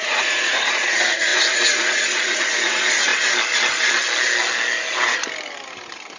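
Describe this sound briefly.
Ryobi variable-speed right-angle power tool spinning a rotary brush against cedar logs, stripping the wood with a steady, loud whine.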